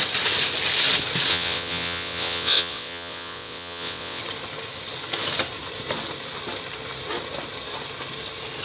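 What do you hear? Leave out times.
Mutton in spice masala sizzling in an aluminium pot while a steel ladle scrapes and stirs it.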